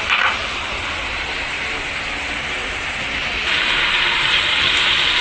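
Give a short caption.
Chicken pieces sizzling in a frying pan on a gas stove as they are stirred and turned with a wooden spatula.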